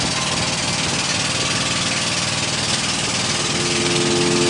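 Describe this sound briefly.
Outrigger boat's engine running steadily under way, with the rush of water along the hull.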